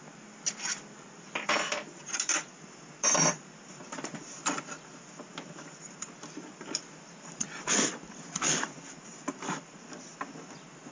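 Metal-on-metal clunks and clatter from fitting the aluminium fence onto a Kobalt router table: a string of sharp knocks, the loudest about three and a half seconds in, then scattered lighter taps as the fence is shifted into position.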